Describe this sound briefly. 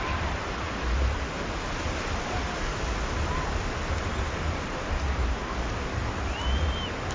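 Surf washing onto a sandy beach, a steady hiss of breaking waves, with wind gusting and rumbling on the microphone.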